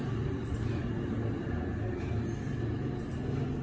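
A steady low rumble with a few faint ticks, unbroken for the whole stretch.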